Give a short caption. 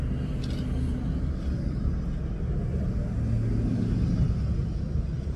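Steady low rumble inside a car cabin.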